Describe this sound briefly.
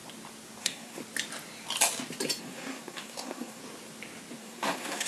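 Close-up eating sounds: chewing and crisp crunches of saltine crackers with chili.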